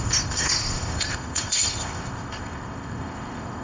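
Pieces of steel clinking: a small drilled steel template plate and a flat steel bar knocked together and set down on a concrete floor, with a short metallic ring. A few light clinks come about half a second in, and a louder cluster follows near the two-second mark.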